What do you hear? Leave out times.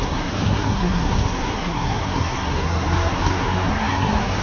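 City street traffic.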